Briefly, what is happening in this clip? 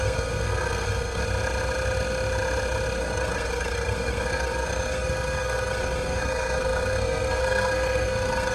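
IBM WDA-L42 40 MB single-platter hard drive (1992) seeking nonstop under the hdmotion test: fast head-seek clicking and chatter over the steady whine of the spinning platter.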